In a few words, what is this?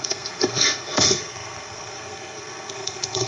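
computer keyboard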